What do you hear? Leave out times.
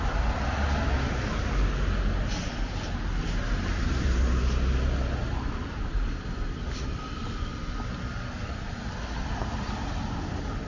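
Street traffic on a residential road: a steady rumble of cars.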